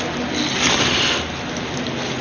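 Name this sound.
bubble wrap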